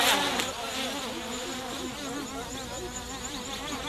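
Mavic Pro quadcopter drone crashing: a couple of sharp knocks within the first half second, then its motors and propellers keep buzzing at a lower level with an unsteady, wobbling pitch.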